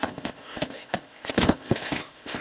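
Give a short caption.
A tight cardboard sleeve being worked off a product box by hand: irregular scuffs, taps and sharp clicks of cardboard rubbing and flexing.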